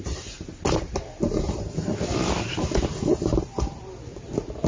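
Irregular rustling and scuffing of a handheld phone camera being moved, with a few sharp clicks, the loudest about a second in.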